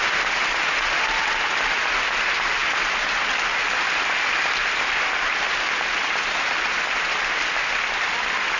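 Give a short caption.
Audience applauding steadily.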